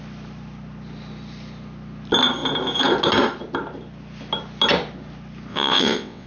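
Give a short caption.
Steel parts clinking and clanking together as a steel shaft is handled and fitted inside a steel pipe held in a bench vise.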